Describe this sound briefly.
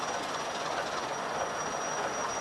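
ČSD class T 435 'Hektor' diesel locomotive running under load as it hauls freight wagons past, its engine sound building steadily louder.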